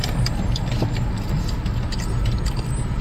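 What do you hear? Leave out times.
Steady low rumble inside a parked car's cabin, with a few light clicks and rustles from food packaging being handled.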